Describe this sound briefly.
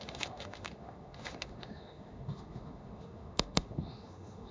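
Small birds chirping outdoors.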